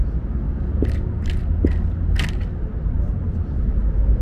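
Riding a rental city bicycle: steady low rumble of wind and road noise, with four short mechanical clicks or rattles between about one and two and a half seconds in.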